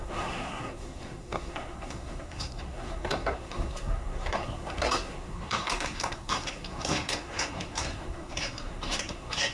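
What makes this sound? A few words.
screwdriver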